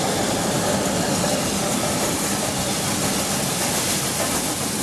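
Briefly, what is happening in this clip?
Steam-hauled passenger train, LNER B1 61306 Mayflower and its coaches, running through the station at speed: a continuous loud rumble and clatter of wheels on rail as the coaches pass.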